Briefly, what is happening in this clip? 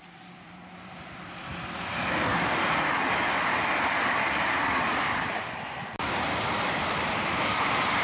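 Great Western Railway Class 800 train passing through the station at speed close by.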